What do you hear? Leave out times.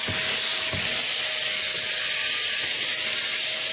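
Vacuum cleaner running with a hose and crevice tool pulling air along the carpet edge: a steady rushing hiss over a constant motor whine, with a few low knocks.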